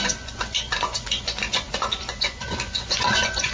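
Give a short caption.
Pholourie frying in hot oil with a crackling sizzle, while a metal spoon and fork clink and scrape against the pot as the fritters are lifted out.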